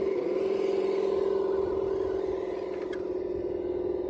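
Radio-controlled Cross RC 6x6 scale truck driving over dirt, with a steady pitched hum from its drive running the whole time and a brief dip in pitch about half a second in. A short click about three seconds in.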